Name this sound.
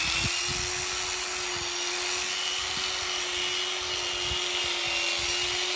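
hair clippers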